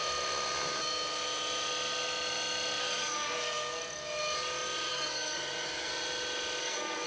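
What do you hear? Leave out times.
Nitro-engined RC model helicopter flying, its engine and rotors giving a steady high whine that steps up and down in pitch as the throttle changes.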